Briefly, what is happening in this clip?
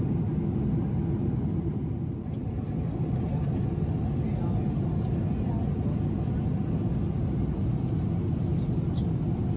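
Steady low rumble of a Boeing 777-300ER cabin in cruise, engine and airflow noise heard from an economy window seat.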